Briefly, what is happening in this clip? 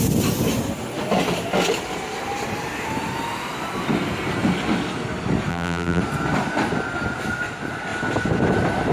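MTA R46 subway train pulling out and gathering speed, its wheels clacking over the rail joints.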